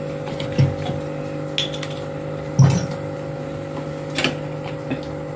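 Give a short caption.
Metal kadhai (wok) being handled on a gas stove.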